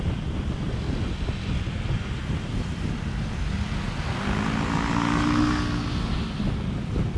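Steady wind buffeting and road rumble from a moving car. About four and a half seconds in, another vehicle passes and its engine is briefly heard as a hum.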